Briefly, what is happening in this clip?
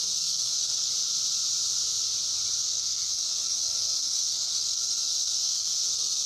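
Chorus of Brood X periodical cicadas, a steady, high-pitched droning buzz that goes on without a break.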